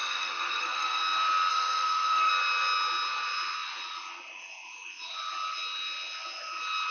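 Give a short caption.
Bridgeport mill head spindle driving a Woodruff cutter through UHMW plastic: a steady machine whine with several high tones over the noise of the cut.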